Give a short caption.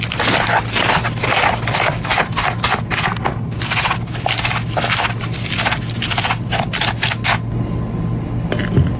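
A knife chopping through romaine lettuce on a bamboo cutting board.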